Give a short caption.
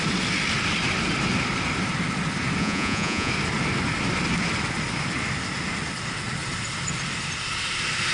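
Motorcycle running along a road, with engine and wind noise throughout.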